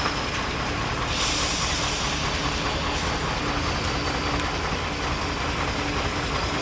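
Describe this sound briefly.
Six-wheel-drive trial truck's diesel engine running under heavy load as it crawls through a muddy pit, with several short hisses of air.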